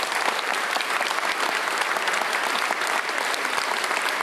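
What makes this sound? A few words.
audience applause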